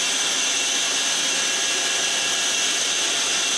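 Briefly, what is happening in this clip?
Hyundai-Kia SKT-21LMS CNC lathe running with a turret tool at the face of a disc held in the main spindle chuck: a steady machine noise with a high whine.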